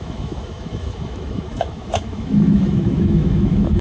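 Two sharp clicks about two seconds in, a push-button being pressed on a national-anthem playback control box, over a steady low rumble; a low hum comes in shortly after.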